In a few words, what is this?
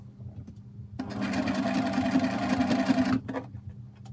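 sewing machine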